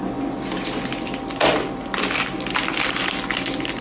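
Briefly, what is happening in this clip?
Many small light ticks and crackles as chocolate shavings are scattered onto the whipped cream and metal plate.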